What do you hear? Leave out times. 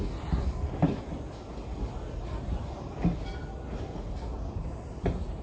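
Train rolling slowly over jointed track, heard from on board.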